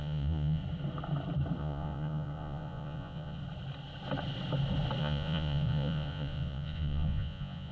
A bolt in a breakwater, Southwold, Suffolk, UK - Bolt
Recorded with a cheap piezo contact mic held against a bolt in a long wooden breakwater.
MixPre 3 with a chinese contact mic costing £2.00